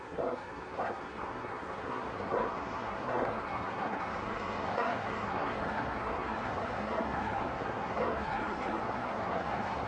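Dogs barking, short single barks a second or so apart, fainter and more scattered after the first couple of seconds, over a steady low rumble of city traffic that grows louder about two seconds in.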